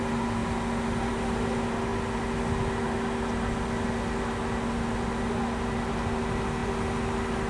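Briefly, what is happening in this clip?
Crane machinery running steadily under load as it lifts a chiller unit.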